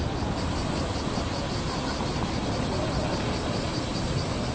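Insects calling: a high buzz pulsing about five times a second over a steady, even higher whine, with a low background rumble.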